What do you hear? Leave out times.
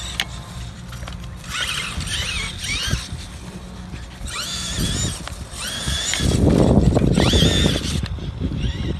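Traxxas E-Maxx electric RC monster truck driving over grass, its motors whining up and down in pitch as the throttle is worked.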